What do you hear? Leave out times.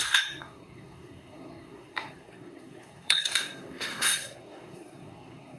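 Ice cubes dropped from a steel spoon into glass tumblers of juice, with several sharp clinks of ice and spoon against the glass.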